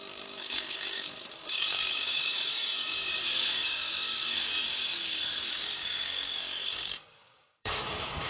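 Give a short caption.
Motor-driven grinding wheel grinding the edge of a steel sheet.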